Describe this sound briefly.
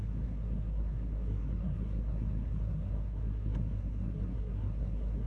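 Komatsu PC210 excavator's diesel engine running steadily, heard from inside the operator's cab as a constant low drone, with a few faint clicks.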